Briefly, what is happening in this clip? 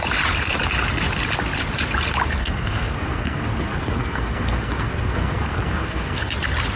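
Small splashes and patters of water as toddlers' hands and feet play in a shallow rain puddle, scattered and irregular, over a steady low rumble.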